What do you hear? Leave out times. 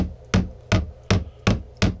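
A thick-walled aluminum water bottle used as a hammer, knocking a nail into a wooden board.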